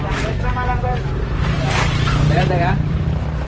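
A motor vehicle engine running steadily with a low hum that grows louder toward the middle, while corrugated galvanized iron roofing sheets are lifted and carried. Voices talk in the background.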